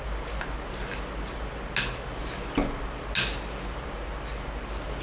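Pizza-cutter wheel knocking and clicking against a rolling board while slicing rolled dough into strips: three sharp clicks, about two seconds in and twice more within the next second and a half, the last the loudest, over a steady low hum.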